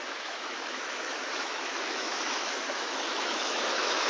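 Stream water rushing, a steady noise that grows louder throughout.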